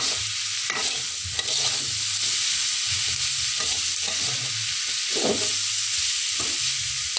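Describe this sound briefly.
Oyster mushrooms and tempeh stir-frying in a wok: a steady sizzle, with a metal spatula scraping and turning the food at irregular strokes.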